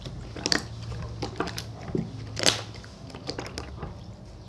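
Slime being slapped and squeezed by hand on a wooden tabletop, giving an irregular run of sharp wet pops and clicks, the loudest just under three seconds in.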